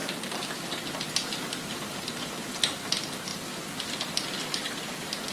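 Rain falling steadily: a faint hiss of rain with many separate drops ticking, one sharper drop about halfway through.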